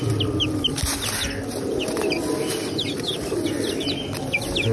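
Flock of young chickens feeding: many short, high, downward-sliding peeps throughout over low clucking. There is one sharp knock about a second in, and one louder drawn-out call that rises and falls near the end.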